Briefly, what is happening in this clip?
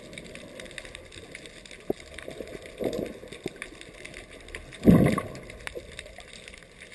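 Water sloshing and gurgling around a camera held just under the surface, coming in irregular surges.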